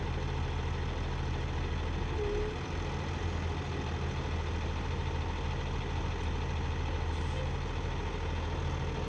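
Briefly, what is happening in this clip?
Heavy engine of a bale squeeze loading three-tie hay bales, running steadily.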